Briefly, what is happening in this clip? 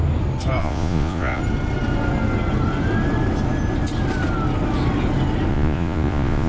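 Semi-truck engine and road noise heard from inside the cab while driving: a steady, loud low rumble.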